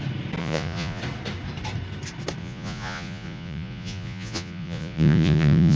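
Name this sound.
motor hum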